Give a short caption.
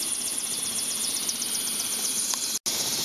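Helicopter running on the ground with its main rotor turning: a steady rush of rotor and engine with a thin high whine on top.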